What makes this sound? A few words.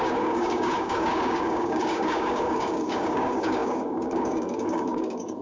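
clatter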